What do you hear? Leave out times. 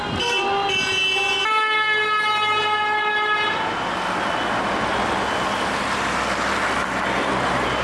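Police car siren in a slow wail.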